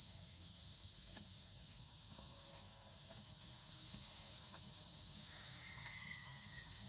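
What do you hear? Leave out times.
Steady high-pitched insect chorus droning without a break, with a few faint, short falling chirps.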